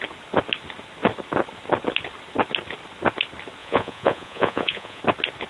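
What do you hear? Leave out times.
Heartbeat picked up by a microphone resting on the bare chest.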